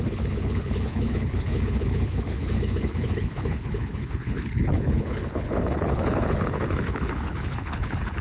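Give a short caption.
The four-cylinder de Havilland Gipsy Major engine of a DH.82A Tiger Moth biplane running at low power, heard from the open cockpit.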